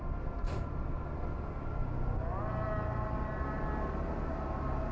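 Yamaha scooter's engine running on the move, with a heavy low wind rumble on the microphone. About two and a half seconds in, the engine's whine rises in pitch and then holds steady. A brief hiss comes about half a second in.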